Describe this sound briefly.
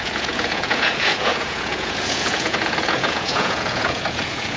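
Off-road vehicle moving slowly over a rocky trail: tyres crunching on rock and gravel with the engine running underneath.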